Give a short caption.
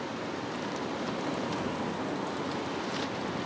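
Steady outdoor street noise: an even hiss of road traffic, with a few faint clicks.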